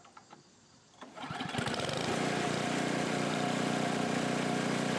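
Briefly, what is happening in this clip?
Craftsman snow blower's small engine being started.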